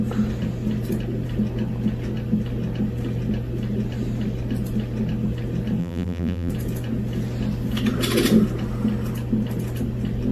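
Fetal heart monitor pulsing in a fast, even rhythm over a steady low hum, with a brief rustle about seven and a half seconds in.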